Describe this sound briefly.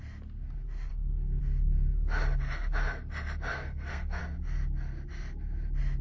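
Film soundtrack of a young woman's tense, frightened breathing and gasps over a low steady drone, with many small clicks throughout.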